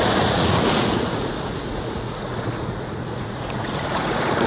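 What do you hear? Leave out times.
Surf on a sandy beach: small waves wash in and draw back.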